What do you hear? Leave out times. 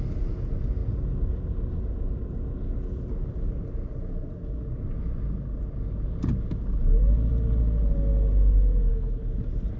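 Skoda Fabia II's 1.6-litre four-cylinder common-rail TDI diesel heard from inside the cabin, running at low speed in stop-and-go traffic.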